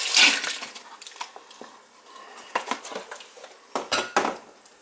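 Kitchen clatter of a soup pot and utensils: scattered clinks and knocks, the loudest two about four seconds in.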